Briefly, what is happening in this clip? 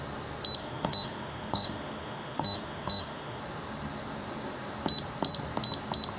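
Handheld iCarsoft i930 diagnostic scanner beeping at each key press as its arrow button scrolls through the menu.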